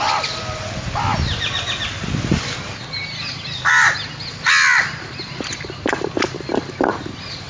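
A crow cawing twice in quick succession about halfway through, the loudest sounds here, followed by a few short sharp knocks from a stone roller working tomatoes on a stone grinding slab.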